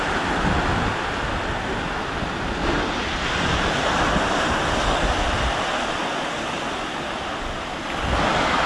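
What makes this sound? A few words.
wind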